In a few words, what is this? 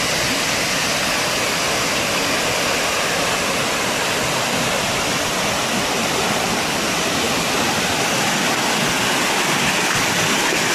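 waterfall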